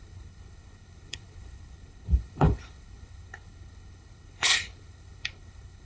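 AirPods Pro charging case in a carbon fibre cover being handled: two low knocks about two seconds in, then the hinged lid snapping shut with one sharp click a couple of seconds later, among a few light clicks.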